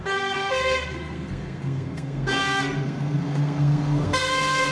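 Truck horn sounding three times as the truck approaches: a longer first blast that changes pitch partway through, then two short ones. Under the horn, the truck's engine grows steadily louder.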